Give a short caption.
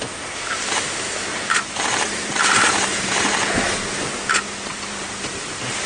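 Greater sage-grouse male's strut display.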